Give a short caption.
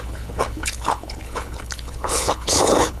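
A person chewing and biting food close to the microphone.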